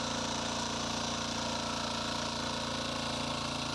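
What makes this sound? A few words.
power weeder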